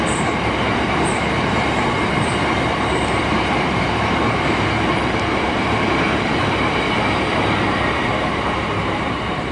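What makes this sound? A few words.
train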